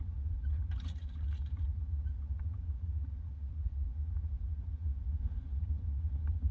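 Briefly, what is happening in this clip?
Steady low rumble inside the cab of a 1991 Isuzu Trooper driving slowly along a dirt two-track, the sound of its engine and tyres.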